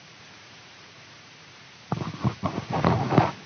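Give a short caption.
Camera handling noise.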